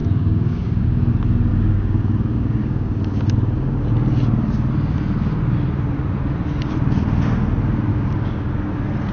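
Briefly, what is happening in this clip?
A few sharp plastic clicks as an OBD2 reader is pushed into the car's diagnostic port.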